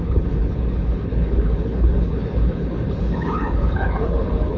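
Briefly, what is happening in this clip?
Steady low rumble of city street noise.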